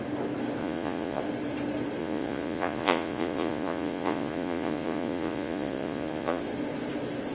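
A screwdriver tightening the door screws on the plastic enclosure of a Hach TU5400 sc turbidimeter: a few small, scattered clicks and scrapes over a steady low hum, the sharpest click about three seconds in. The sound cuts off just before the end.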